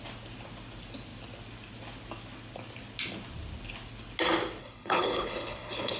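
Eating sounds: quiet chewing, then a sharp click or crunch about four seconds in and a smaller one shortly after.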